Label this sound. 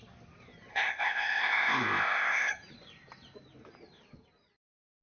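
rooster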